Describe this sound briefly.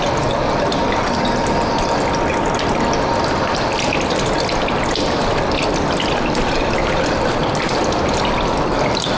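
Water running from a handheld shower sprayer over bare feet and splashing into a ceramic basin, a steady rushing hiss, with a few light clicks now and then.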